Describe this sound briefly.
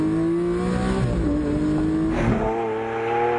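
Lamborghini Aventador LP700-4's V12 accelerating hard through the gears: the engine note climbs.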